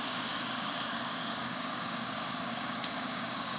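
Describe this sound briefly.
New Holland TX64 Plus combine harvester running as it cuts winter barley: a steady machine drone with a few held tones, growing slowly louder as it comes closer.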